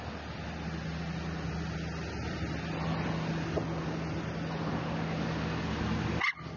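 A dog barks three times in quick succession near the end, over the steady drone of an engine running.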